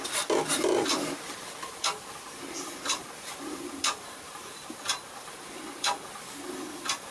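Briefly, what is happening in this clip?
Watercolour brush and palette being handled: irregular clicks, taps and rubbing for the first two thirds.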